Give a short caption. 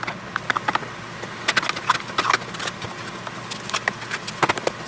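Scattered light clicks and wooden knocks at irregular intervals as a stacked plywood box and its lid are handled, lifted and set back on a plywood workbench.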